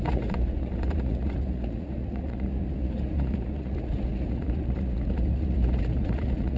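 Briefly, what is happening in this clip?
Vehicle interior noise while driving slowly over a rough, rutted dirt track: a steady low rumble of engine and tyres, with scattered small knocks and rattles from the bumps.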